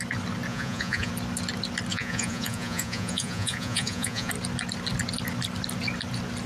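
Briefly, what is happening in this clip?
Cat eating wet turkey pâté.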